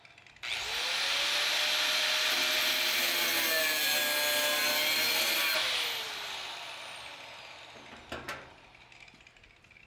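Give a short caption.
DeWalt angle grinder grinding down a steel filler tube on a gas tank, in two long runs; the motor's pitch dips as the disc bites, and it winds down after each run.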